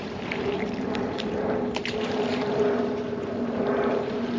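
A motor droning steadily with two held tones, with wind on the microphone and a few light clicks over it.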